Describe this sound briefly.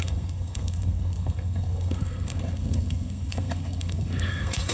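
Small stick fire crackling with scattered pops over a steady low hum.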